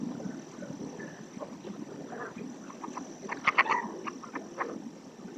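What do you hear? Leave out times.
Wetland chorus of animal calls from the lagoon: a continuous low murmur of many calls.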